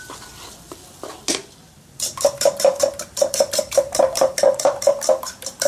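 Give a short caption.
Chopped tomatoes and onions sizzling in a frying pan while a wooden spatula stirs and scrapes through them.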